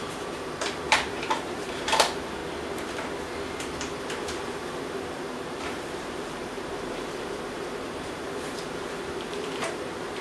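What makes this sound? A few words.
camera gear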